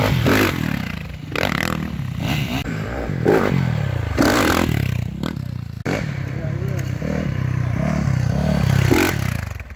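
Dirt bike engine revving up and down as the bike climbs and rides a dirt trail, with the engine pitch rising and falling repeatedly and several abrupt changes in the sound.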